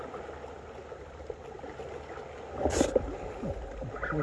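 Small waves lapping and sloshing against shoreline rocks. About three seconds in comes a sharp knock, then rustling handling noise as the fishing rod is grabbed and the spinning reel is worked on a hooked fish.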